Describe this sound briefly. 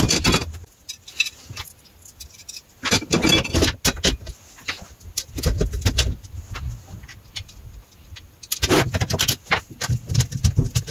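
Metal parts of a telescope mirror cell, steel triangles and aluminium bars, clinking and knocking as they are handled and fitted together on a wooden table: irregular clicks and clatters with a few quiet pauses.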